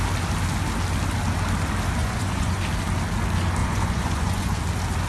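Water sprinklers spraying with a steady hiss, over a steady low rumble.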